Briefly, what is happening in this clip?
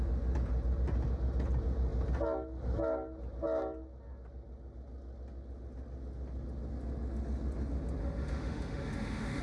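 Train running with a steady low rumble.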